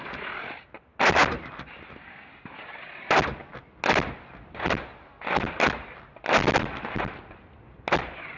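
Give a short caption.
CBU-105 cluster bomb submunitions detonating over tank targets: a rapid, irregular series of about two dozen sharp blasts over a steady rushing noise, the early ones loudest.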